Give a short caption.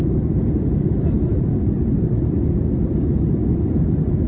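Jet airliner cabin noise: a steady, loud low rush of the engines and airflow, heard from inside the passenger cabin.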